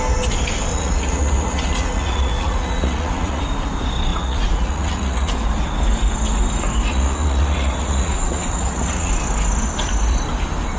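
Steady high-pitched insect trilling over a low rumble, with a few faint clicks.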